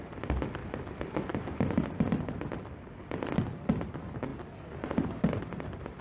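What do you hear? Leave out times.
Fireworks display: aerial shells bursting one after another in a dense, uneven string of bangs that never lets up.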